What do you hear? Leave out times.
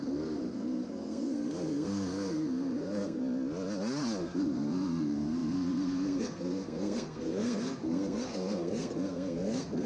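KTM EXC 300 TPI single-cylinder two-stroke enduro engine under race load, its revs rising and falling constantly as the throttle is worked.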